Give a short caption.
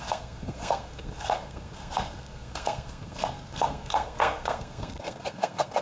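Chef's knife cutting carrots on a bamboo cutting board: sharp knocks of the blade through the carrot onto the board.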